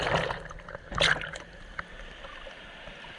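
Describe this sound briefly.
Surf heard from under the water through a submerged camera's housing: a muffled sloshing and gurgling.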